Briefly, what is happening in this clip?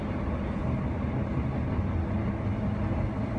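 Class 319 electric train heard from inside its motor coach: the whine of the DC traction motors rises slowly as the train picks up speed over a steady rumble of wheels on track.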